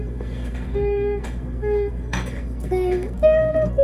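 A girl humming a few short notes, the later ones higher and louder, while slime is worked in a bowl. A few short clicks and knocks sound against the bowl between the notes.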